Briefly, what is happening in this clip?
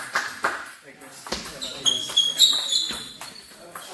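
Table tennis ball clicking back and forth off paddles and table in a series of rallies, with short sneaker squeaks on the sports floor during the faster exchanges.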